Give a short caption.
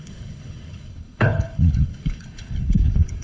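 Kitchenware being handled around a frying pan on a gas stove: a few light ticks.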